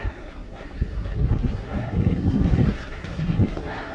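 Wind buffeting the microphone of a mountain bike's action camera: a low rumble that swells and fades in gusts, heaviest about two seconds in, while the bike rolls along a dirt trail.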